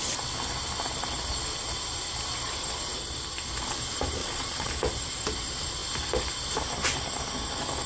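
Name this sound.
boiling pot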